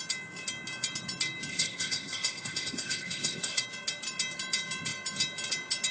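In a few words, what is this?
crossing bell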